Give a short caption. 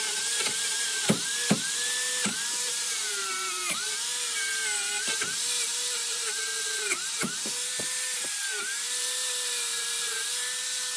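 DeWalt angle grinder grinding a copper block held in a vise.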